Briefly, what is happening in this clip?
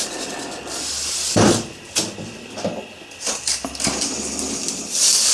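Rhubarb stalk being peeled by hand with a small knife: the fibrous skin strips pulling away along the stalk, with scattered clicks and knocks.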